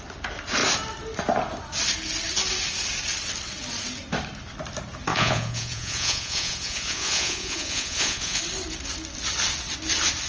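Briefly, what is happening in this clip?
Unboxing handling noise: a few sharp knocks as a plastic phone clip and a cardboard box are handled and set on a stone surface.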